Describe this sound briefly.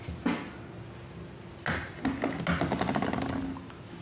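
Light clicks and taps of chips and metal bowls being handled on a table.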